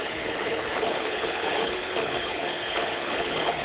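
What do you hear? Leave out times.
Electric hand mixer running steadily, its twin beaters whirring through thick peanut butter frosting in a glass bowl.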